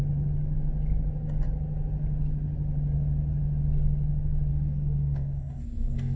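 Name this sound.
car engine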